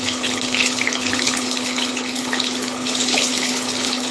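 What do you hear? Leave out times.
Chicken pieces shallow-frying in hot oil in a nonstick wok: a steady sizzle with crackles of spitting oil.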